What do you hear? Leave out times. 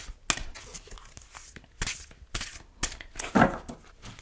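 A deck of oracle cards being shuffled and handled by hand, giving a run of quick papery slaps and rustles.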